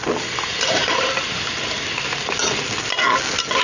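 Boiled chickpeas spooned into hot tomato-spice masala in a metal pan, sizzling steadily. A steel spoon scrapes through the mix and clinks against the pan about three times in the second half.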